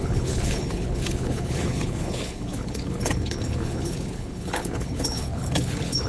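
Car engine running low and steady at slow crawling speed over a rough grass track, heard from inside the cabin, with scattered clicks and rattles of loose things in the cabin as the car jolts over the ruts.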